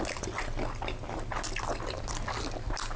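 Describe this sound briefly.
Close-miked eating of tomato spaghetti: wet chewing with many small mouth clicks, broken by several short, loud slurps of noodles.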